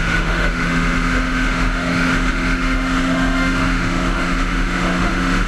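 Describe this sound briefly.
Yamaha WR250X's 250 cc single-cylinder four-stroke engine, with an FMF Q4 exhaust, holding steady revs at freeway cruising speed: an even engine drone under heavy wind rush.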